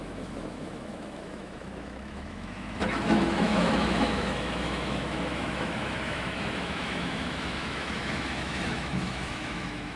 Nørgårdvej, Struer, Danimarca - Bulldozer machine working
Bulldozer machine working on a construction site
30 September 2022, 16:22